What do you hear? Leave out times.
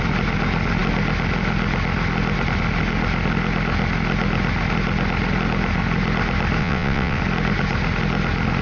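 Steady cabin drone of a Tecnam P2002 Sierra light aircraft's piston engine and propeller, with airflow noise, heard from inside the cockpit on approach to the runway.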